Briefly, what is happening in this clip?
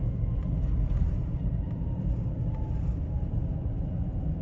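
Jet airliner heard from inside the cabin just after touchdown.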